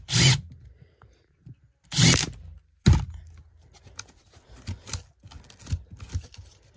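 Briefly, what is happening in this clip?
Condensate water draining and dripping through a just-unclogged PVC drain line, the sign that the blockage holding water in the overflow pan has cleared. Handling knocks from the pipe fittings come and go, with several loud, short bursts of noise.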